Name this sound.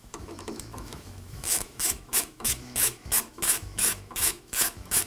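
screwdriver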